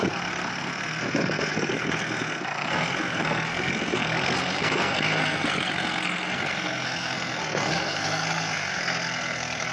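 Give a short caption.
Customized Jeep's engine running as the 4x4 crawls over rough dirt and climbs a steep slope.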